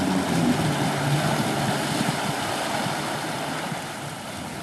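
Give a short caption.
Volvo Penta 5.0 GL V8 sterndrive of a Glastron SX209 cuddy cabin running at low speed as the boat passes.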